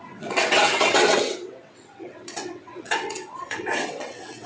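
Metal clatter from a stainless steel pot and its steel plate lid on a gas stove: a loud rattling burst about half a second in, then several light metallic clinks.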